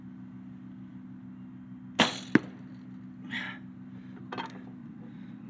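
A Bear compound bow shot: the string release a little over two seconds in, then a second sharp crack about a third of a second later as the arrow strikes the target. A brief rustle and a small click follow as the bow is handled.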